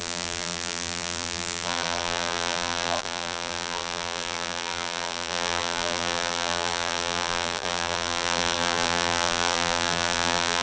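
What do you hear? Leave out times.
Steady hiss that slowly grows louder.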